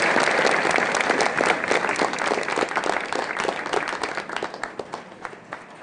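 Audience applauding, the clapping dying away steadily and thinning to scattered claps near the end.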